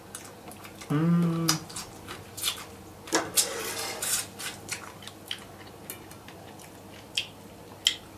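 Eating fried king prawns by hand: sucking and slurping the juice from the prawn heads, with lip smacks and small clicks of shell. A short hummed "mmm" comes about half a second in, and the longest slurp comes around the middle.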